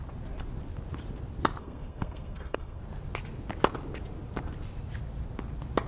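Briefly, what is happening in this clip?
Tennis rally on a hard court.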